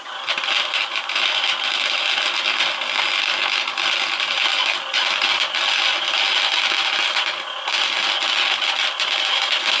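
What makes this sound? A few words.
welding arc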